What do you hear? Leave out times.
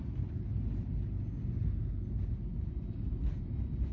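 Cabin noise of a Boeing 757-200 landing.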